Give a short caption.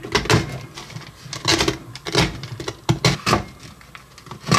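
A small kitchen knife chopping chocolate-covered toffee candy bar on a plastic cutting board.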